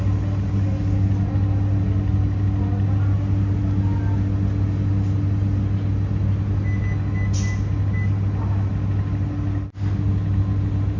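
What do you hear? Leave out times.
Steady low electrical hum of a refrigerated display cabinet running.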